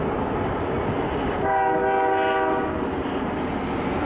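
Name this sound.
train horn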